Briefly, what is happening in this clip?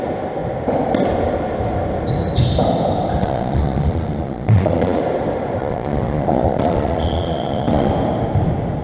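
Racketball rally.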